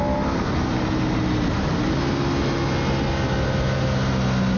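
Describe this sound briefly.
2004 Ducati 999S's L-twin engine at speed on track.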